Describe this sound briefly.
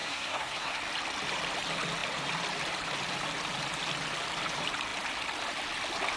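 Spring-fed forest stream running steadily over stones, with water scooped from it and poured into a plastic canister now and then.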